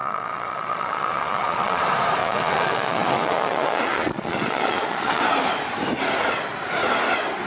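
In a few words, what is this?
train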